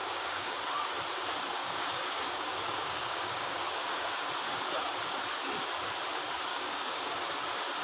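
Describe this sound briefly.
Fast-flowing stream rushing over boulders and small cascades: a steady rush of water.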